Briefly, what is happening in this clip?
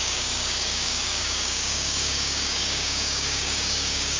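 An engine running.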